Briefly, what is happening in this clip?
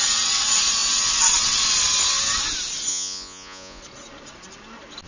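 Handheld electric circular saw ripping a teak beam lengthwise: a loud high whine of blade and motor, the pitch dipping now and then as the blade bites.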